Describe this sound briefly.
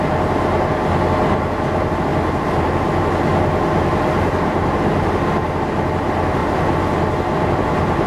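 Ship's engine droning steadily, a deep hum with several constant tones over it and a rushing noise.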